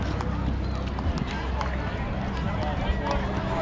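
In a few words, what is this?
whistle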